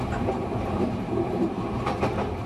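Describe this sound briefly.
Czech Railways class 854 diesel railcar running along the line, heard from the driver's cab: a steady engine and running noise, with occasional sharp clicks from the wheels over the track.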